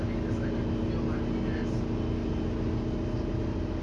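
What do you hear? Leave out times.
Inside an articulated city bus: a steady low drone of the running bus with a constant hum.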